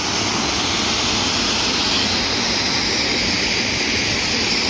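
Steady rushing of a mountain stream flowing over rocks, an even noise that neither rises nor falls.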